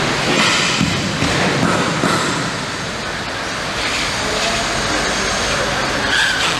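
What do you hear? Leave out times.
Car assembly plant noise.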